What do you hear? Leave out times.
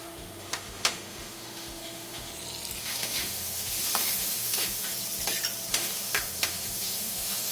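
Chorizo criollo frying in hot oil in a metal sauté pan, sizzling steadily while a long metal spoon stirs it and clicks against the pan.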